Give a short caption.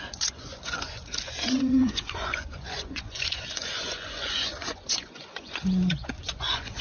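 Cooked crabs being broken open by hand and eaten.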